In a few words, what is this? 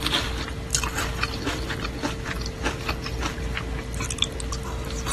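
chewing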